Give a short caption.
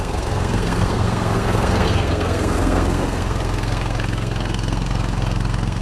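The engine of a 1970s Amphicat six-wheel amphibious ATV running steadily under load as the machine drives over dirt and sand.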